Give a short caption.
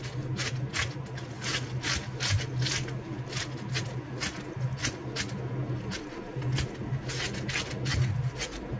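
Chef's knife chopping a red onion on a wooden cutting board.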